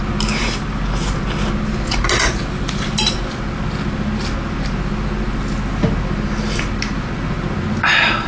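Metal spoon and fork clinking and scraping against a plate and a stainless steel bowl during a meal: a few scattered clinks, the loudest about two and a half seconds in and near the end, over a steady low hum.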